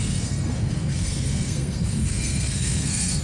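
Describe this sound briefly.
Freight cars rolling past: a steady low rumble of steel wheels on the rail.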